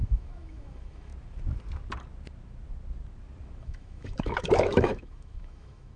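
Water splashing briefly in a plastic basin, about four and a half seconds in and lasting under a second. Wind rumbles on the microphone at the start.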